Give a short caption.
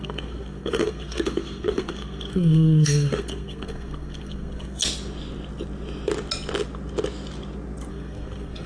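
Close-miked eating of a chocolate chip cookie with milk: sparse wet chewing and mouth clicks with a few sharper clicks and clinks.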